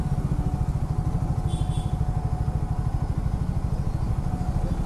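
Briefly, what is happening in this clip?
Triumph Speed 400's single-cylinder engine running steadily on the move.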